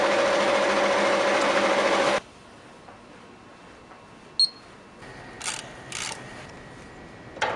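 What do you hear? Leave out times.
Happy multi-needle embroidery machine stitching.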